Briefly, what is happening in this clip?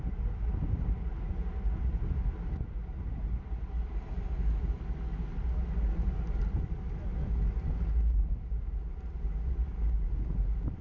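Wind buffeting the microphone of a camera on a racing bicycle moving at about 18–25 mph, a steady deep rumble.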